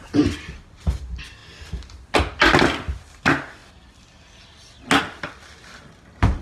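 Skateboard clacking and thudding on a concrete floor as the deck's tail and wheels strike down during tricks: about eight separate knocks at uneven intervals, the loudest about two and a half seconds in, with a short echo of a small room.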